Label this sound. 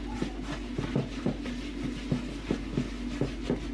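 whisk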